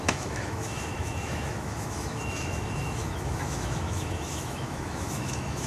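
Outdoor background noise with a steady low rumble. One sharp smack of a hand slap lands about half a second in, and a few short, thin high chirps come and go.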